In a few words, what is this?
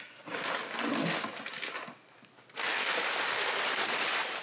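packing paper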